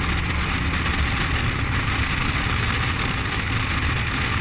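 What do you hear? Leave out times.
Subaru Forester driving at road speed, heard from a camera mounted outside on the car's flank inside a GoPro waterproof housing: muffled engine, tyre and wind noise, steady and heavy in the low end. Over it runs a constant rattle that the waterproof housing brought in; its cause is unknown.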